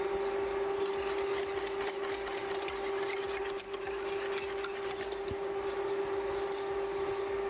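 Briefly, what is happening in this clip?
Wire whisk scraping steadily around the bottom and sides of a stainless steel saucepan of thickening pastry cream, keeping it from catching and burning, over a steady hum.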